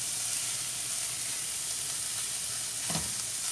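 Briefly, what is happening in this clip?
Diced calabresa sausage, onion and garlic sizzling steadily in a very hot frying pan while a silicone spatula stirs them.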